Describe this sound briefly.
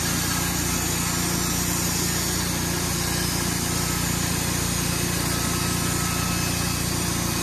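A small engine running steadily at constant speed.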